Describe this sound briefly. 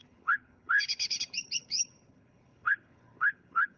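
Caged male green leafbird (cucak ijo) singing hard in loud bursts of rapid-fire phrases: quick chattering runs, strings of fast falling notes and rapid ticking trills, with short pauses between phrases.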